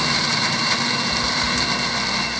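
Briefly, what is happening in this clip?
Electric blender motor running at full speed, puréeing a wet spice paste of shallots, garlic, candlenuts and ginger with water.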